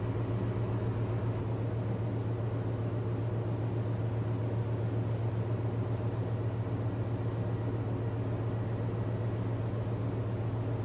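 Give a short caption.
Steady low drone of a large container ship's engines and machinery as it passes, heavy around the bass, with fainter steady tones above it.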